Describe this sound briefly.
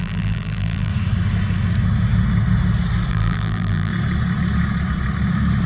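Off-road 4x4 vehicle driving, its engine and drive noise a steady low rumble.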